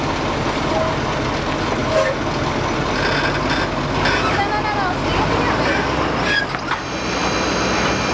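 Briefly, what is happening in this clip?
Truck engine running steadily while under way on a tow.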